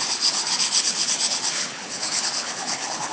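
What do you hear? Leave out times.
Derwent Lightfast coloured pencil shading on paper: faint, quick, repeated scratchy strokes going over an earlier layer of colour.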